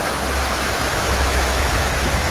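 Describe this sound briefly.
Shallow stream rushing through a narrow stone-walled channel and spilling over small step cascades: a steady, even rush of water.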